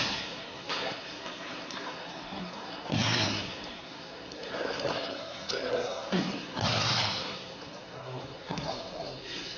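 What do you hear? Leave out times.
Bodies hitting judo mats as a rolling sacrifice throw is done over and over.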